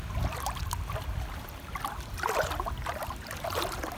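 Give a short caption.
Small water sounds, lapping, trickling and light splashes, around a boat floating in shallow seawater, over a low rumble of wind on the microphone.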